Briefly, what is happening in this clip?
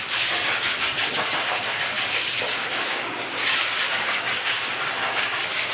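Handheld pet blow dryer blowing air, a steady rushing hiss that swells and dips as the nozzle is swept over the dog's coat, with a faint high whine running under it.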